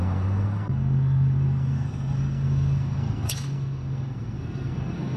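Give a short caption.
A golf club striking a ball off the tee.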